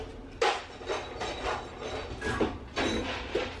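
A series of short knocks and clinks from a scoop hitting the dog bowls and food container as dog food is scooped out, the loudest about half a second in.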